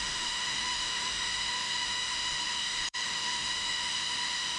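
Cicadas droning: one steady high buzz with a string of even overtones over a hiss, which briefly cuts out about three seconds in.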